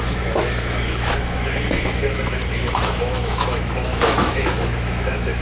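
Cardboard trading-card boxes being handled and set down on a table: a few light knocks and taps, spread out, over a steady low hum.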